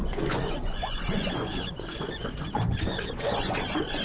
Lithuania, Dusetos, on the pontoon
standing on the pontoon footbridge